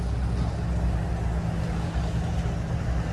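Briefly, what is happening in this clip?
Pontoon boat's outboard motor running under way as the boat pulls away, a steady low hum.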